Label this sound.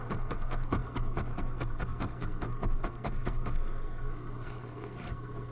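felting needle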